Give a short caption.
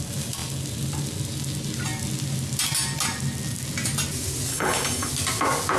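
Seafood sizzling on a steel teppanyaki griddle, with a few sharp clicks of metal utensils.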